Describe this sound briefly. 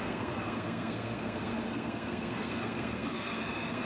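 R160 subway train pulling into an underground station and running along the platform.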